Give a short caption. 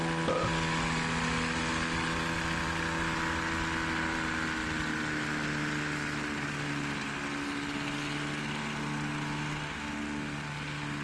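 Rotax 503 two-stroke twin aircraft engine running steadily.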